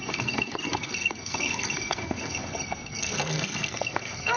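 Horse's shod hooves clip-clopping on an asphalt road at a walk as it pulls a buggy.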